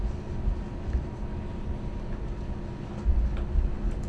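Low, irregular rumbling thumps of a video camera being handled and carried, over a steady room hum.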